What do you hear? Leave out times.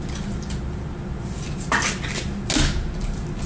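Trading cards handled on a tabletop: a few soft clicks and taps.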